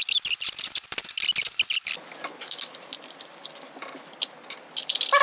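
Plastic parts of an old Apple ball mouse being handled and fitted back together: quick, faint clicks and ticks of the shell and cable for about two seconds, then sparser ticks, with a short pitched squeak near the end.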